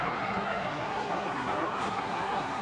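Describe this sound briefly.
Steady road traffic: lorries and cars passing on a trunk road, heard as an even, continuous roar of tyres on tarmac with no single vehicle standing out.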